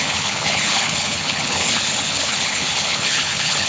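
Mutton pieces sizzling in oil and their own juices in a non-stick pan while being stirred with a spatula, a steady hiss.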